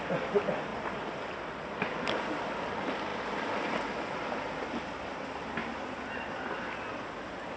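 Steady outdoor background noise: a soft, even hiss with a few faint clicks, the sharpest about two seconds in.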